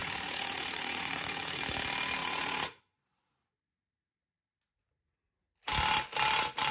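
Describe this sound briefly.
Impact wrench turning the screw of a C-frame ball joint press, pressing a new upper ball joint into a steering knuckle.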